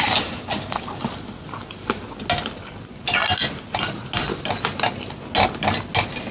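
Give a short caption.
Close-up chewing of fried sausage and porridge: faint, irregular clusters of short wet clicks and crunches, with quiet pauses between mouthfuls.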